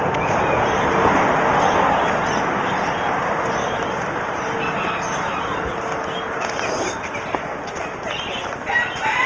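Farm birds calling in their pens, with rustling and handling noise from the camera being carried. The calls come louder and closer together near the end.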